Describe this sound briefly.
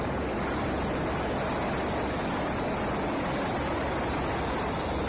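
Aircraft rotor noise from the craft filming overhead: a steady, unbroken whirr with a thin high whine over it.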